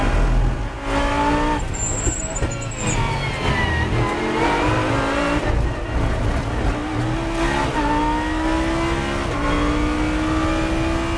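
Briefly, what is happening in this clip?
Lamborghini race car's V10 engine heard from inside the cockpit on a qualifying lap. The revs repeatedly climb under throttle, fall away into corners.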